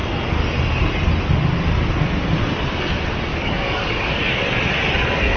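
City street traffic: motorbikes and cars passing on the road, a steady low rumble of engines and tyres.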